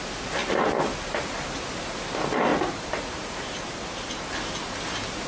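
Brush strokes of oil paint on a stretched canvas: two short strokes about two seconds apart, each followed by a faint tick.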